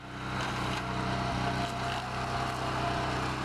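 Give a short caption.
A BCS 749 walk-behind tractor's 13 hp Honda gas engine runs under load while its Berta 26-inch flail mower chops through dry cornstalks and cowpea vines. The steady engine drone is mixed with the crackle of stalks being shredded, and the sound dips briefly a few times.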